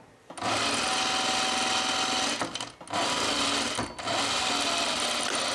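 Industrial sewing machine stitching a tuck in linen, starting about half a second in and running steadily in three stretches with brief pauses between them. A few sharp clicks come near the end.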